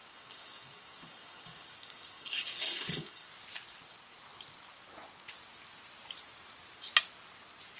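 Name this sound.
ladle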